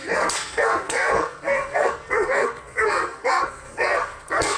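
Male Doberman barking over and over in quick, even barks, about two a second, in a protection-training bout.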